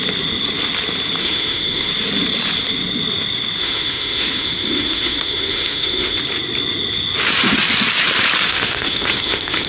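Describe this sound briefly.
Nine-banded armadillo rustling through dry leaf litter in scattered short crackles, over a steady high insect drone.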